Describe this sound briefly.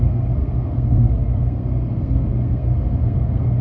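Steady low running rumble heard inside a Tokaido Shinkansen car rolling slowly through a depot.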